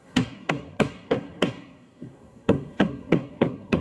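Dead-blow mallet tapping a windshield frame down onto new glass to seat it in its channel: quick, even knocks about three a second, a run of five, a pause of about a second, then another steady run.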